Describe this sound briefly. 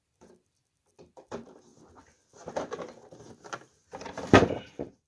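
Handling noise close to the microphone: scattered knocks and rustles as RC cars are moved about on carpet.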